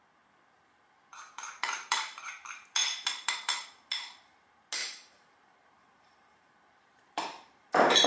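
Metal spoon tapping and scraping against a bowl as its contents are knocked out into a jug. A quick run of ringing clinks starts about a second in and lasts a few seconds, then comes one more clink, and two louder knocks near the end.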